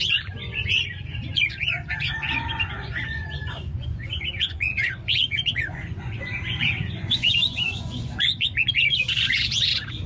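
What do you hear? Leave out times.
Red-whiskered bulbuls singing: a busy run of quick, bright chirping and warbling phrases with only brief pauses.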